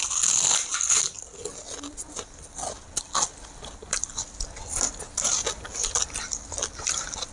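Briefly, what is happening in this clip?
Close mouth sounds of a person biting into a crisp kerupuk cracker and chewing it.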